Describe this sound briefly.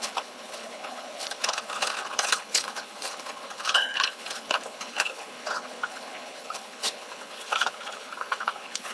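Scattered metallic clicks, taps and knocks as steel bar clamps are slid on and tightened and sheet-metal panels are handled.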